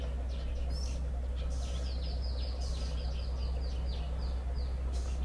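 A bird calling in a run of quick, high notes, each falling in pitch, about four a second, over a steady low rumble.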